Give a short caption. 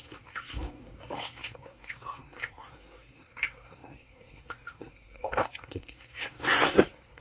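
Close-up sounds of a person eating rice with dal and mashed vegetables by hand: chewing with irregular wet mouth clicks.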